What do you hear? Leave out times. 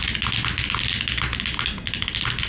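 Fast, continuous typing on a Navi60 custom mechanical keyboard with Tangie switches, an aluminium plate and GMK keycaps, in its O-ring mount.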